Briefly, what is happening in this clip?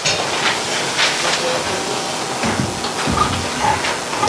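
Indistinct murmur of people talking quietly and moving about in a room, with scattered small knocks and rustles over a steady hiss.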